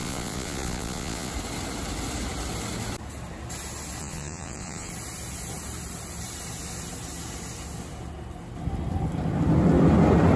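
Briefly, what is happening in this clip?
Steady running noise of a gantry car wash machine.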